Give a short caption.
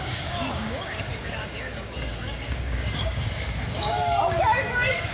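Basketball game sounds in a large gym: a ball bouncing on the hardwood floor amid the shouts and chatter of players and spectators, with voices rising at several moments.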